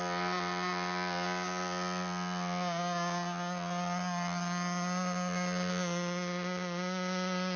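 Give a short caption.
OS Max-S .35 glow engine on a control-line model plane, running at high speed on the ground with a steady, high-pitched whine.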